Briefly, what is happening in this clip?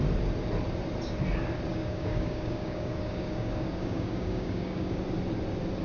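Metro train carriage interior as the train brakes to a stop at a station.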